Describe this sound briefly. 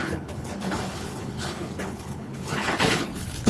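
A large rolled-steel tank shell being shoved and rolled across the floor, clanking and scraping.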